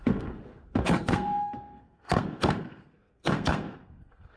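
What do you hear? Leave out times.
Pistol fired in a string of about twenty shots, many in quick pairs, with a short ringing tone after a couple of them.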